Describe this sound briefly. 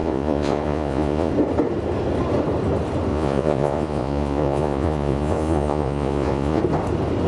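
Meitetsu 6800-series electric train running along the track, heard from inside the car.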